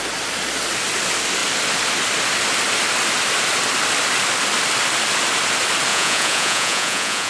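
A small mountain stream rushing and splashing as it cascades over rocks, a steady even rush of water that fades out near the end.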